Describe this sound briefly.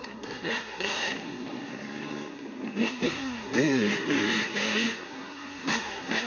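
Dirt bike engines revving, more than one at a time, their pitch climbing and dropping over and over.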